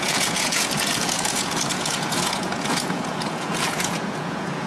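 Cardboard box flap being opened and a card in a rigid plastic holder slid out past it: a run of light crackles and scrapes that stops about three and a half seconds in.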